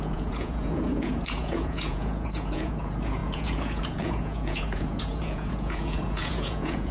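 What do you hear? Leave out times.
Mouth sounds of eating: chewing and wet lip-smacks, with many scattered short, sharp clicks.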